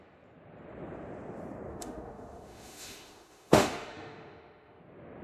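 A long rumbling echo trails off after a firecracker bang. About three and a half seconds in, a second sharp, loud Megatresk Explo firecracker (Privatex, 3 g net explosive content, category P1) goes off, followed by its own long rumbling echo.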